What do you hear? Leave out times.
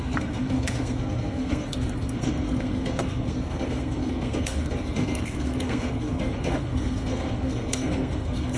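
Eggs being cracked by hand over a glass measuring jug.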